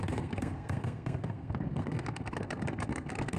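Fireworks display: a dense, rapid string of launches and bursts, with bangs and crackles overlapping many times a second and no pause.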